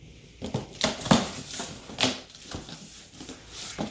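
Cardboard shipping box being opened: the flaps pulled back and corrugated cardboard packing inserts handled, giving a series of short, irregular rustles and scrapes.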